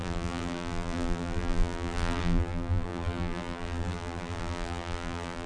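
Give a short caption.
Ocean waves and wind.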